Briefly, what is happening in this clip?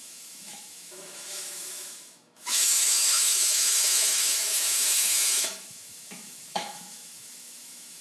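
Handheld plasma cutter cutting through thick-walled rectangular steel tubing.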